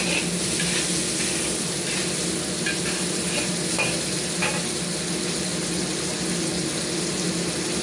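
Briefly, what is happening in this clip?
Prawns sizzling in a hot wok while a metal spatula stir-fries them, with the spatula clinking and scraping against the wok now and then.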